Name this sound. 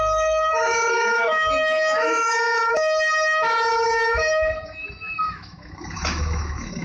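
fire engine horn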